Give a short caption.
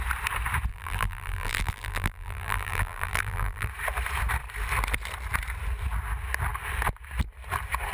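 Seawater rushing and splashing over a surfboard and the camera mounted on its nose, with a steady low rumble and a hiss of spray. The sound cuts out briefly many times.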